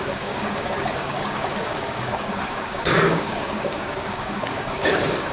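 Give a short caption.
Steady running and trickling water in a steaming hot spring pool.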